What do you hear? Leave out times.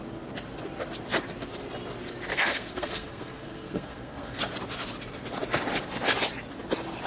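Blind-box packaging being opened by hand: a cardboard box is torn open and the foil bag inside is crinkled and ripped to free a small vinyl figure. Scattered crackles and short tears come first.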